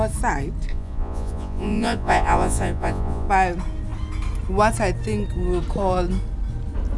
Bat Centre, South Beach, Durban, South Africa - don't say a word...
Faith is full of stories...
recorded during the Durban Sings project